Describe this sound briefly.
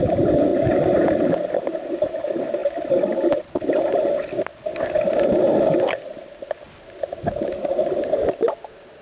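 Muffled underwater noise picked up by a camera in a waterproof housing: water swishing and gurgling against it in uneven surges, with a few sharp clicks or knocks.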